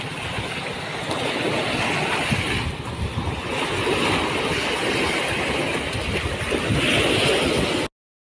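Small waves breaking and washing up a sandy shore, swelling twice, with wind rumbling on the microphone. The sound cuts off abruptly near the end.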